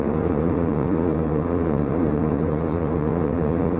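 Airbus A320 cabin noise in flight, heard from a seat over the wing: a steady rush of engine and airflow noise with a steady mid-pitched hum running through it.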